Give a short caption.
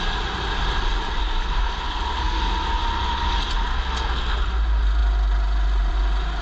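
Go-kart engine running under racing load, its pitch rising and falling as it speeds up and slows through the corners, over a heavy low rumble.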